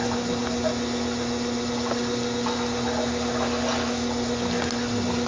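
Steady low electrical hum, with a few faint clicks and one sharp tick near the end.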